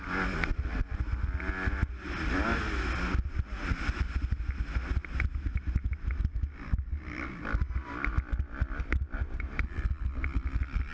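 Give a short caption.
Motocross bike engine revving up and down as it is ridden hard round a dirt track, heard from a helmet-mounted camera with heavy wind buffeting on the microphone.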